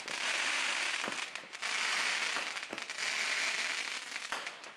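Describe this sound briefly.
Diamond Feuerwerk 'Tropical Fire' consumer fireworks cake firing shot after shot.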